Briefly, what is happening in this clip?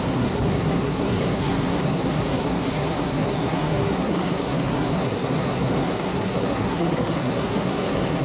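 Steady rush of river water flowing over shallow rocks below a waterfall, close to the microphone.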